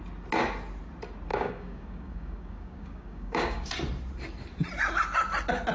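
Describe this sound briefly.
Sharp wooden clacks from a wooden whack-a-mole cat toy as its pegs are pushed to pop the toy mice up and the cat swats at them.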